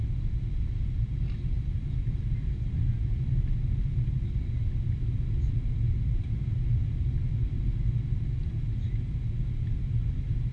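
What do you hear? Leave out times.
Steady low rumble inside the cabin of a Boeing 777-300ER on final approach: the noise of its GE90 engines and the airflow over the airframe.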